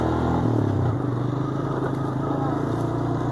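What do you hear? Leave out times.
ATV engine running steadily while riding a trail.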